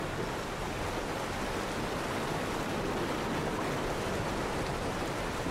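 Ocean water washing around a pier: a steady, even wash of water.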